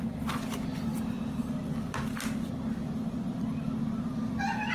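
Steady low room hum with a few light clicks and taps as a clear acrylic quilting ruler and pencil are handled on a cutting mat, two sharp clicks close together about two seconds in.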